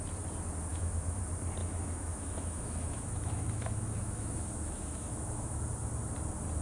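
Steady low hum with a faint, steady high-pitched whine over it, and scattered light ticks of handling.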